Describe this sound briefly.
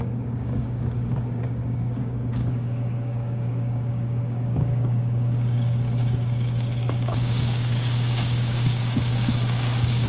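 Cooking sounds.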